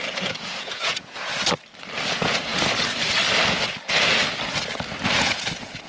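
Loose snow crunching and a plastic tarp rustling as chunks of snow are scooped and pushed onto the tarp by gloved hands, in irregular scrapes, with a sharp click about one and a half seconds in.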